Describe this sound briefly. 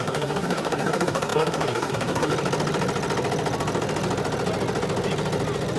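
Old red cast-iron electric coffee grinder running, grinding roasted coffee beans.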